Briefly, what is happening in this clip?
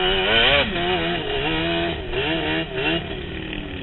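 Sport quad's engine revving up and down over and over as the throttle is worked across the dunes.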